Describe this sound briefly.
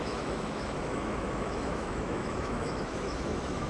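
Steady city street noise: traffic rumbling, with a murmur of people's voices.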